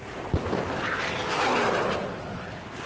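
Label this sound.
rushing noise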